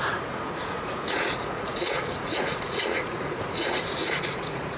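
A person slurping ramen noodles in about six short, noisy pulls, starting about a second in.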